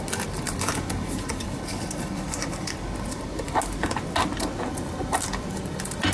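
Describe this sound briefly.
Thin clear plastic film crinkling and crackling as it is handled and pressed around a small diecast toy car body, in irregular crackles with a few sharper clicks.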